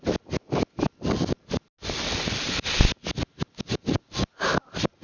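Wind rushing over the microphone during a fast tow ride, the sound cutting out to dead silence many times in quick succession, with one unbroken stretch of rushing about two seconds in.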